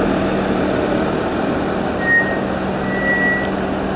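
Steady low machine hum, with two short high beeps a little after two seconds in, the second one longer.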